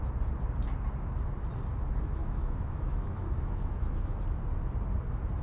deep city traffic hum heard from the terrace of Tivoli castle, around noon.
(Sony PCM D50, DPA4060))
Ljubljana, Slovenia, November 2012